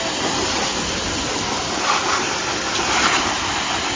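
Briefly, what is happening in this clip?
High-pressure washer jet spraying water onto a motorcycle's fairing and wheel: a steady, loud hiss.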